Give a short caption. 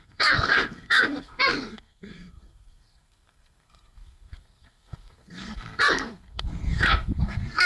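Bernese mountain dog puppy barking in a play-fight with its mother, short sharp barks in quick volleys.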